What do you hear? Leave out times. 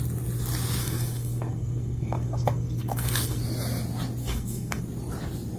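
Baby sucking on a milk bottle.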